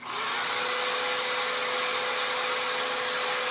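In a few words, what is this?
hair dryer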